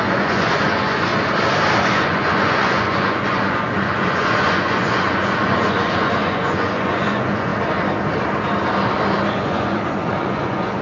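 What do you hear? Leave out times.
Nitro roller coaster's chain lift running as a train climbs the lift hill.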